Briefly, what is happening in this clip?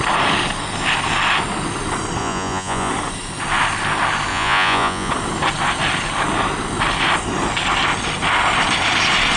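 Gas torch flame hissing as it heats a steel sheet to melt body solder onto a weld seam. The hiss swells and fades in irregular surges.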